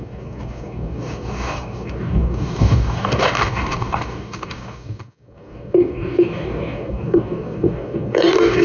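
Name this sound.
pouring water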